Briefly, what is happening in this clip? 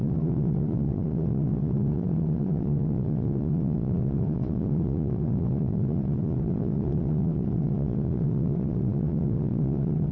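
Steady low rumble of a Boeing 787 Dreamliner cabin in flight: jet engine and airflow noise, even in level throughout.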